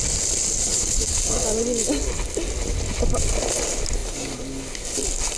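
Wind rumbling on a body-worn camera's microphone as a rope jumper swings on the rope, with faint distant voices and a few sharp clicks, the loudest about three seconds in.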